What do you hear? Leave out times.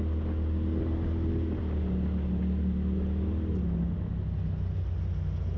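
Polaris RZR Turbo side-by-side engine running under way on a dirt trail, its pitch rising and falling with the throttle.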